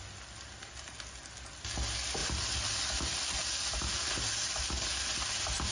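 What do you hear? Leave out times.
Rice stuffing mix (onion, tomato paste, rice, currants and herbs) sizzling in a nonstick frying pan as it is stirred with a wooden spoon. The spoon taps and scrapes against the pan.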